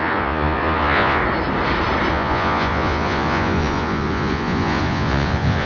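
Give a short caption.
Airbus A330 Voyager's twin Rolls-Royce Trent 700 turbofans on landing approach, a steady jet rumble and rush with a faint whine.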